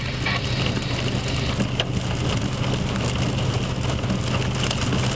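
Steady hiss of wind-driven hail and rain, with the low, even hum of a vehicle engine idling underneath and a few faint ticks.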